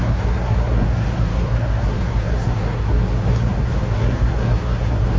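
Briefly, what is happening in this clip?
Cruise boat's engine running with a steady low drone while under way.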